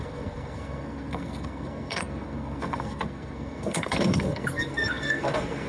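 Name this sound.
truck door latch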